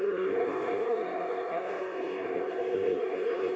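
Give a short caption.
Tobu Railway class C11 steam locomotive working hard with a train: rapid, even exhaust beats and rail clatter that grow louder as it approaches.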